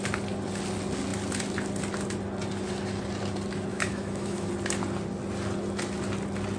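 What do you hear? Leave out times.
Gritty white cement clumps being crumbled by hand, the grains crackling in many small clicks as they drop into a bowl of wet cement slurry.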